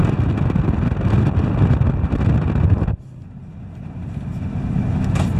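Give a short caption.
Fairchild PT-19's Ranger inverted inline-six engine running steadily as the open-cockpit trainer taxis, with propeller and wind rush on the microphone.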